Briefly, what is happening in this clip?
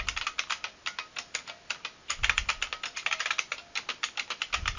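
Fast typing on a computer keyboard: quick runs of keystroke clicks with a couple of short pauses.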